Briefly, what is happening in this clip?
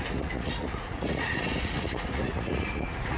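Loaded Herzog gravel train's hopper cars rolling slowly past at yard speed, wheels knocking and clacking irregularly over rail joints. A high wheel squeal comes and goes several times.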